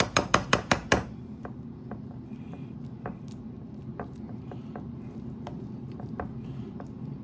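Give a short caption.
A serving spoon patting and spreading a rice, broccoli and cheese casserole in a glass baking dish.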